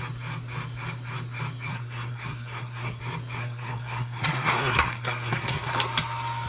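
Small robot's motors running with a rapid pulsing whir, about four pulses a second, over a low steady hum. About four seconds in, a card sign rubs and scrapes against the robot and the table.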